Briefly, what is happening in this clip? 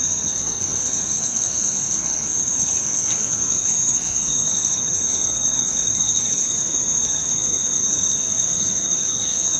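Insects calling in a steady, high-pitched chorus at two pitches, the higher one louder.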